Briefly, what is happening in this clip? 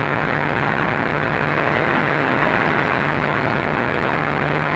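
Alpine mountain stream rushing over boulders and small cascades, a steady rush of water that grows louder for stretches.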